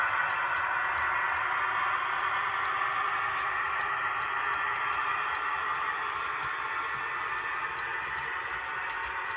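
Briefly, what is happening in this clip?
Model train running along layout track: a steady whirring hiss of motor and wheels with faint ticks, slowly fading as the train moves away.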